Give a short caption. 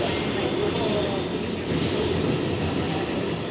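Kawasaki R211A subway car running through the tunnel, heard from inside: a steady rumble and rattle of wheels on rail, with faint brief wheel squeals.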